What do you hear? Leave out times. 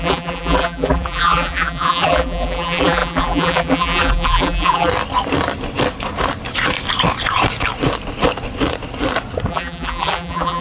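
Close-miked crunching and chewing of freezer frost: dense, rapid, crisp crunches as chunks of frozen frost are bitten and chewed.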